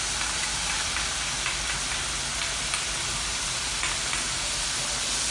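Chicken strips sizzling as they fry in olive oil in a pan, a steady hiss with a few light clicks scattered through it.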